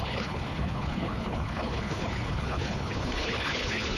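Wind buffeting the microphone over water lapping against shoreline rocks; from about three seconds in, the water grows louder as a wave washes in over the rocks.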